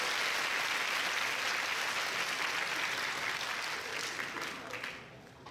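Audience applauding, a dense steady clapping that dies away about five seconds in, leaving a few scattered claps.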